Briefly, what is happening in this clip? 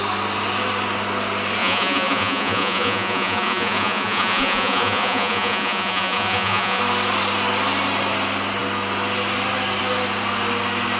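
Leadfeather SkyCart RC model plane's motor and propeller buzzing as it flies.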